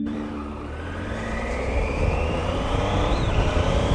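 Triumph Tiger's three-cylinder engine pulling hard through the gears, heard from the saddle: the engine note rises, drops with a gear change about three seconds in, then climbs again over steady rushing road noise.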